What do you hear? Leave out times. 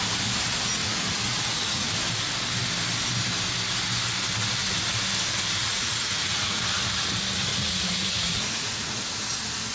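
Märklin H0 model trains running on metal M-Track.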